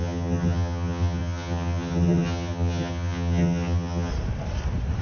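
Coal hopper cars rolling past with a steady rumble of steel wheels on rail, and repeated low clunks as the wheels pass over the rail joints.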